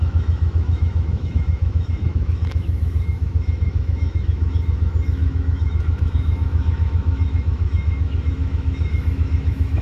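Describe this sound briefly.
Steady low rumble of an approaching Amtrak train led by a GE P42 diesel locomotive.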